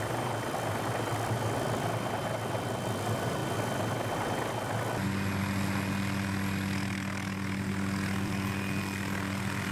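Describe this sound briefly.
Helicopter tree-saw rig on an MD 500 running steadily on the ground.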